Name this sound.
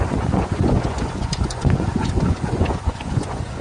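wind noise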